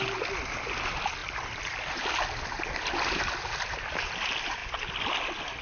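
Water sloshing and splashing around the legs and feet of people wading through shallow river water beside a wooden boat, with steady wind rumble on the microphone.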